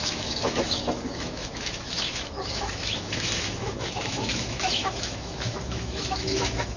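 Domestic hens clucking softly while they peck at Swiss chard, with many short sharp clicks and rustles from the pecking over a steady low rumble.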